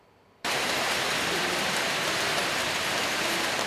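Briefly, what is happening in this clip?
Steady machine noise of a melon grading line.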